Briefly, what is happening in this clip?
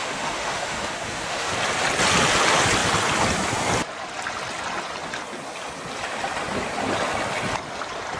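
Wind rushing over the microphone with water noise beneath it, a steady hiss.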